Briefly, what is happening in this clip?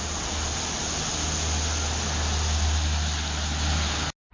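Steady hiss of heavy rain and traffic on a wet road, with a low rumble underneath.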